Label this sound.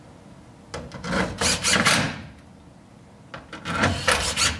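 cordless drill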